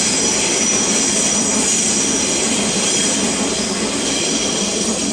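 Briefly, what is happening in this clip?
Sydney Trains Waratah double-deck electric train rolling past on the tracks with a steady rumble.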